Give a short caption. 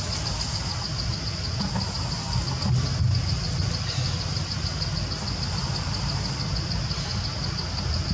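Steady, high-pitched insect drone, typical of cicadas, over a low rumble.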